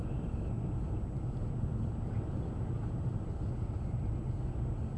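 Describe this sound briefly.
Steady low rumble of a car driving on a snowy road, heard from inside the cabin: engine, tyre and wind noise blended together, with a faint steady high-pitched whine throughout.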